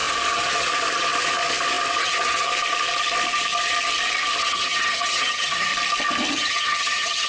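Whole spices and bay leaves frying in hot refined oil in an aluminium pressure cooker: a loud, steady sizzle.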